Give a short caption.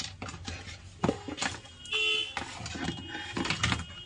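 Clicks, knocks and rattles of a laptop motherboard and small parts being handled, turned over and set down on a workbench.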